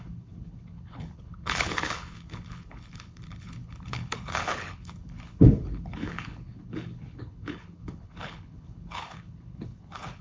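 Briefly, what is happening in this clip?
Close chewing of a mouthful of spaghetti and toasted garlic bread: irregular crisp crunches and wet mouth sounds, with a few louder crunches scattered through.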